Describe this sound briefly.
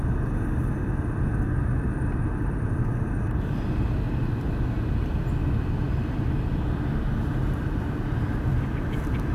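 Steady low rumble of a car's engine and cabin noise, heard from inside the car.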